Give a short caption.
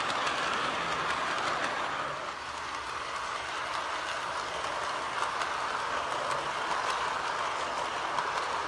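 MTH O-gauge R33 model subway train running on track: a steady rolling clatter of wheels over the rails.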